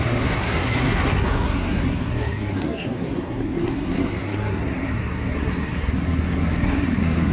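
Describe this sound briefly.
Diesel engine of a yard shunter tractor unit running as it manoeuvres.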